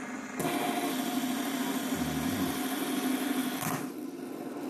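Fidget spinners spinning with a steady whirring buzz that starts about half a second in. A single sharp click comes just under four seconds in, after which the buzz drops away.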